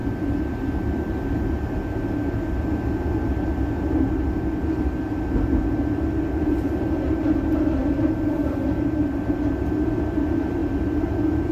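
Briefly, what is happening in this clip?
Tram running along its tracks, heard from inside at the front.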